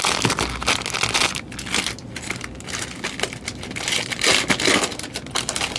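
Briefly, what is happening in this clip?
Foil trading-card pack wrappers from 2023 Elite football hobby packs being torn open and crinkled.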